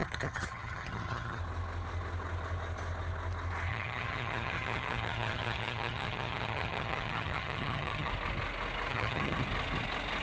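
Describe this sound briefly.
Scania 144G 530 truck's 14-litre V8 diesel idling steadily.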